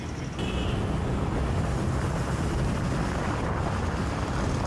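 Road traffic noise with a heavy low rumble that grows louder about half a second in, and a short vehicle horn toot near the start.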